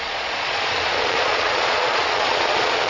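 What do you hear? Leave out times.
Intercity passenger train hauled by an EP07 electric locomotive passing close at speed.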